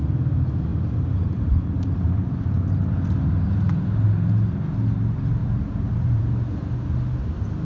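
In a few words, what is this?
traffic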